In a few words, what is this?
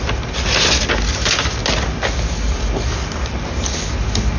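rustling sheet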